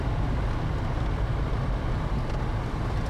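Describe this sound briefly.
Steady low rumble of a vehicle driving slowly over an unpaved dirt road, heard from inside the cabin: engine and tyre noise.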